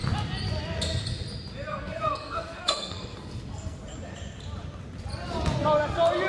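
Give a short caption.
Basketball game sounds in a gym, echoing: a ball bouncing on the hardwood floor, sneakers squeaking in short bursts, and players and spectators calling out.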